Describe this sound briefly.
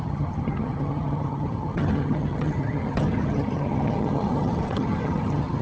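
Aerial firework shells bursting overhead.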